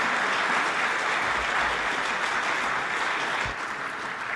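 Audience applauding, a steady clapping that dies away toward the end.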